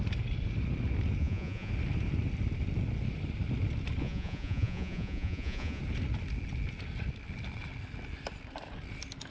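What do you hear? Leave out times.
Mountain bike rolling fast over a dirt forest trail, with heavy wind buffeting the microphone and the tyres and frame rattling over the ground.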